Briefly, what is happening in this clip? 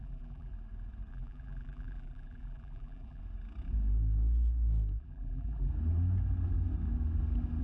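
ATV engine running steadily at low speed through tall grass and mud ruts.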